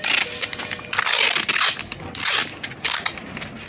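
Bubble-wrap packaging crinkling and rustling in a string of short bursts as a parcel is wrapped by hand.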